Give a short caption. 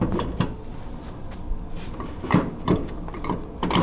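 A knobby go-kart tyre and wheel being slid onto its front hub and worked into place: a string of separate clunks and knocks, with light metal clinks.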